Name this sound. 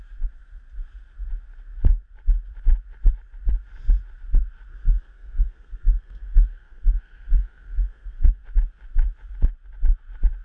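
footsteps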